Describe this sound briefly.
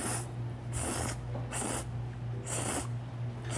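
Ramen noodles slurped in a run of short slurps, about six, over a steady low hum.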